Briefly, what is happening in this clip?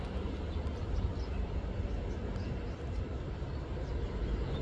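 Steady low rumbling outdoor background noise, with a few faint short high chirps now and then.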